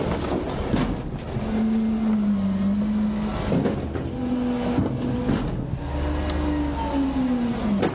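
Autocar/Heil front-loader garbage truck's engine revving to drive the lift-arm hydraulics while a front-load container is held tipped over the hopper; its pitch rises and falls. Scattered knocks and clatter of trash and metal sound over it as the container is emptied.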